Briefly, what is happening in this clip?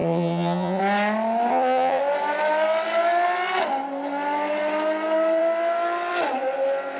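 Ferrari FXX K's 6.3-litre V12 idling steadily.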